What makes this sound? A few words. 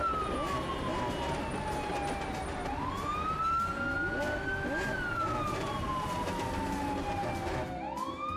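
siren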